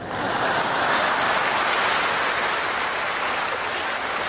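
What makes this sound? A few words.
applause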